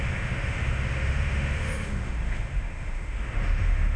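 Engine and road noise heard from inside the cabin of a car on the move: a steady low rumble with tyre hiss.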